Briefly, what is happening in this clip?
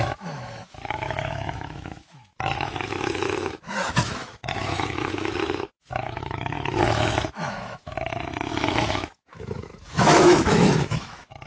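Jaguar roaring.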